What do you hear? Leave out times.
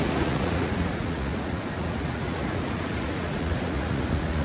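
Small waves breaking and washing up on a sandy shore.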